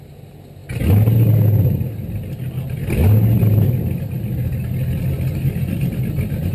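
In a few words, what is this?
boat engine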